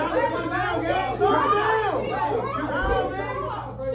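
A group of people talking over one another: overlapping chatter with no single voice standing out.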